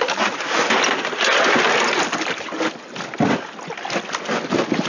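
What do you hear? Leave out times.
Wet, busy clatter of freshly harvested milkfish being handled in plastic crates and on a heap of fish, full of sharp knocks and slaps.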